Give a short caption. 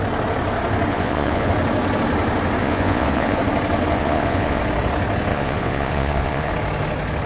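Paccar PX-8 inline-six diesel of a 2011 Peterbilt 348 liquid floater idling steadily.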